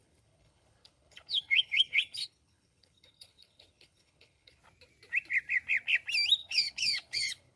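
A caged green leafbird (cucak ijo) singing two short phrases about four seconds apart. Each is a quick run of repeated chirping notes, and the second ends in a few looping whistles.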